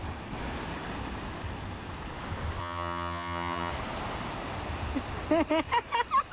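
Ocean surf washing in, a steady hiss, with a few short high-pitched cries near the end.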